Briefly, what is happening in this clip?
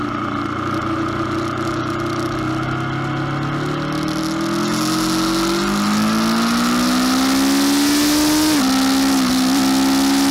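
Aprilia RSV4's V4 engine heard from on board under track riding. The engine note drops in a few quick steps early on, falls and holds low through a long corner.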